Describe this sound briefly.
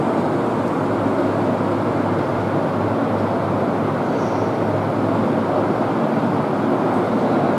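Steady rushing background noise with a low hum throughout.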